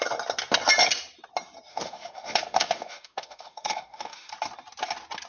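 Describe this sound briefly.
Hard plastic clicks, rattles and scrapes as a plastic LED torch is taken apart by hand.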